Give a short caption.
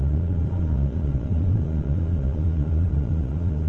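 Steady cabin drone of a Boeing 737-800 in flight, the engine and airflow noise of the airliner heard from inside the cabin: an unbroken low rumble.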